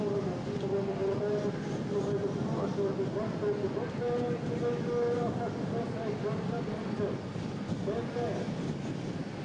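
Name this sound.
motorcycle engine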